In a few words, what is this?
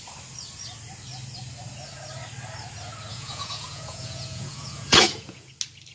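air rifle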